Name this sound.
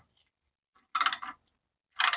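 ratchet wrench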